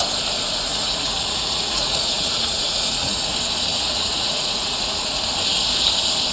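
Lamb chops sizzling steadily in a little oil in a hot pan, searing brown.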